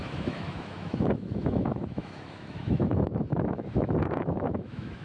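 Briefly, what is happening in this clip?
Engine and road noise from a moving vehicle on the road.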